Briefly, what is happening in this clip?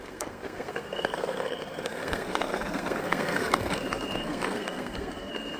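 Boosted electric skateboard riding over asphalt.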